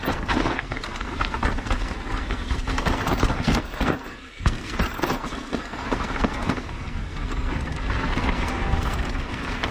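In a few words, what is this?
mountain bike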